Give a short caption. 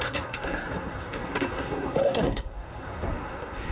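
Clunks and knocks of a boat's padded transom seat and its hinged fittings being handled and folded down into a lounge: a series of sharp knocks.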